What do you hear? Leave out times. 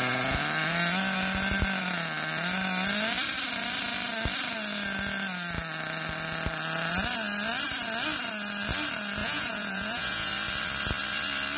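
SH .21 two-stroke nitro glow engine with a tuned pipe, running on the bench with its mixture set rich.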